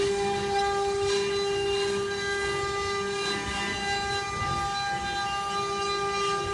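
Multi-spindle CNC wood router running, its spindle motors giving a steady high-pitched whine while the bits cut into solid timber with a continuous rough cutting noise underneath.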